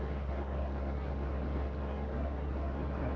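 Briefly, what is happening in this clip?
Paramotor engine and propeller droning at a steady cruise setting, with a low hum and rushing air noise that do not change.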